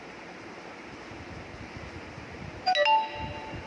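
A short metallic chime-like ring about three seconds in: two quick strikes sounding several clear tones at once, dying away within half a second, over faint room noise.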